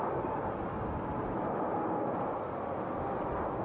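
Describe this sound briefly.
Boeing 747-8's four GEnx-2B turbofans at takeoff thrust as the jet rolls down the runway and lifts off.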